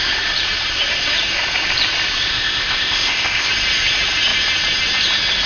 中路坑, 桃米里, Puli Township - Cicada, Bird and Frog sounds
Cicada sounds, Bird sounds, Frog sounds
Nantou County, Puli Township, 機車道, 6 June 2016, 17:47